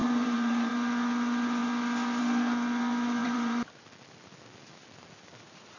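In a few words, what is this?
drill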